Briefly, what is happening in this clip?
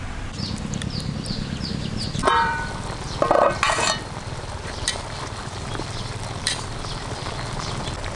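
Aluminium pot of chicken and cabbage simmering with a steady hiss, while metal tongs click and knock against the pot many times.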